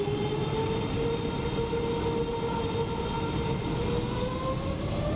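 Boeing 777-300ER's GE90-115B turbofan engine heard from inside the cabin beside the wing, running with a steady rush and a whine. About four seconds in, the whine begins to climb in pitch as the engine spools up.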